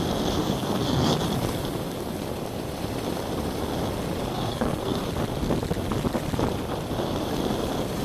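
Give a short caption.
Wind rushing over the camera microphone and skis hissing over snow during a fast downhill run.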